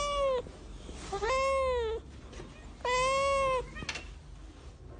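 A cat meowing three times, about a second and a half apart. Each meow is a drawn-out call of under a second whose pitch rises and then falls back.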